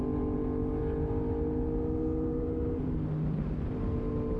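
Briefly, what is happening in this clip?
Motorcycle engine running at steady revs while riding, with heavy wind rumble on the microphone.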